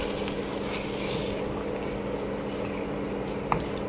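Tomato and tuna sauce simmering in a small pan while a wooden spatula stirs it, with a single light knock of the spatula against the pan near the end. A steady low hum runs underneath.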